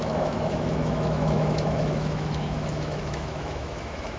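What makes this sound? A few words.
engine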